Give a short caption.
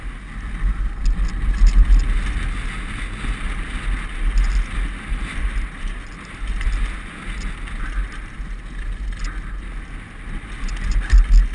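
Wind buffeting the microphone of a helmet-mounted camera as a downhill mountain bike runs fast over a dirt and gravel trail, with tyres crunching over the ground and the bike rattling.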